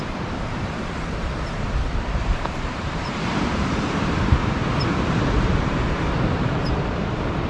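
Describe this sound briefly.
Wind gusting against the microphone over the steady rushing hiss of ocean surf.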